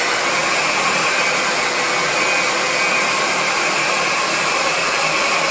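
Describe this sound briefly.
Ninja blender's motor running steadily on low, mixing cookie dough while melted butter is drizzled in through the lid.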